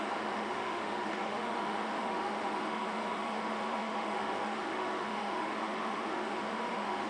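Ice-bucket air cooler's small 12-volt DC fan running, a steady hum with air rushing out of the outlet pipes.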